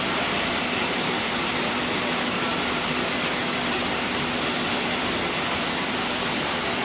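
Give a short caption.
SERRA Bavaria SL130i horizontal band sawmill running and cutting a log: a steady dense saw noise over a constant machine hum.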